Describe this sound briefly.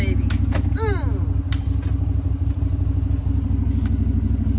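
Side-by-side UTV engine running steadily with a low drone as the machine rolls along a rough dirt trail.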